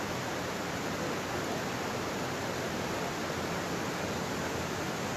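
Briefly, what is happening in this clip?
Steady rush of a river pouring over a low, wide waterfall and down shallow rapids between rocks.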